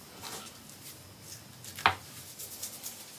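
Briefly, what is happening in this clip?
Small knife trimming skin off a skinned rabbit's back leg on a plastic cutting board.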